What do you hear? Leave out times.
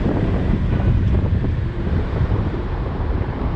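Wind rushing over a handlebar-mounted action camera's microphone on a moving road bike, a steady low rumble mixed with the sound of surrounding road traffic.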